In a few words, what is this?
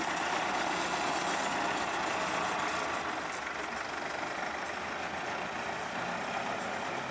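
tractor engine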